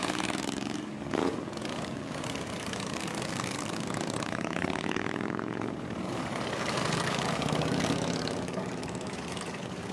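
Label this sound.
motorcycle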